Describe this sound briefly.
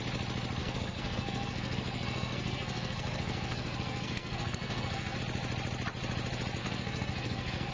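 Home-built circular sawmill running steadily, its large blade ripping a coconut-palm log lengthwise into a beam.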